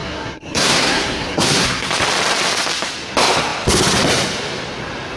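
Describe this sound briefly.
Aerial fireworks bursting one after another, about a dozen sharp bangs each trailing off into crackle.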